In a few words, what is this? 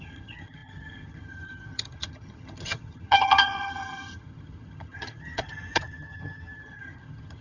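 rooster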